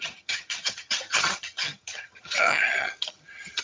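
Plastic water bottles being picked up and handled: a quick, irregular run of crinkles and clicks, with rustling from the reach down beside the chair.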